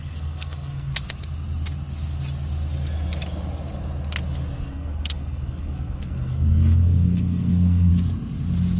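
A low, steady motor hum that grows louder in two spells near the end, with a few short sharp clicks in the first half.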